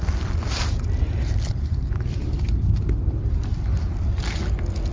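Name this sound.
footsteps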